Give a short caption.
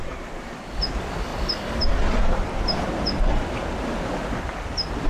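Outdoor ambience: irregular gusts of wind buffeting the microphone.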